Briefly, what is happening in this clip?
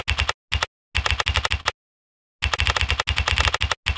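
Typing on a computer keyboard: rapid key clicks in bursts.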